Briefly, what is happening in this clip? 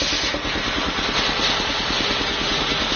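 Engine of a homemade mobile circular sawmill running steadily, driving its large circular saw blade.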